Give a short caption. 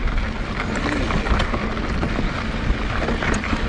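Mountain bike rolling over a rocky dirt trail: a steady rumble of tyres on dirt and stones, with frequent sharp clicks and knocks from the bike rattling over rocks.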